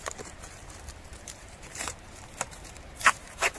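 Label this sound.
plastic wrap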